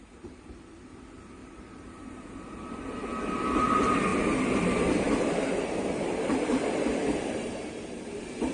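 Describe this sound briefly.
Passenger train hauled by an EP07 electric locomotive passing at speed. The sound builds as the locomotive approaches.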